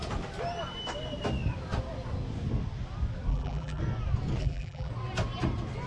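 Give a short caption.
Spinning balloon-gondola amusement ride running.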